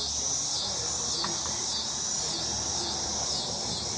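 Loud chorus of insects: a steady high buzz that swells and dips about one and a half times a second, with a faint click about a second in.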